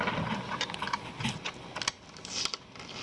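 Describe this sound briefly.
A hard PLA plastic print being gripped and pulled off a 3D printer's bed of blue painter's tape.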